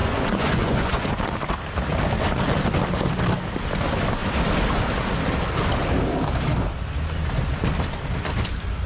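Loud driving noise of a vehicle, a low rumble with a dense crackle over it; it starts abruptly.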